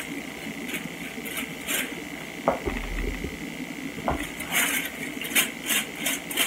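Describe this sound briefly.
Tint brush stroking lightener onto a section of hair laid on foil.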